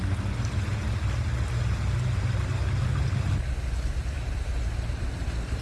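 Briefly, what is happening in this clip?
Wind buffeting the microphone as a low rumble that swells and eases, over the steady rush of a small river flowing through rocky shallows.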